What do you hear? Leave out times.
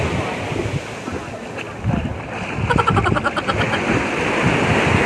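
Small waves washing onto a sandy shore, with water splashing around a person moving in the shallows and wind on the microphone.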